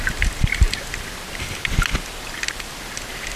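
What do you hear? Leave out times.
Underwater sound picked up by a camera held below the surface by a snorkeler.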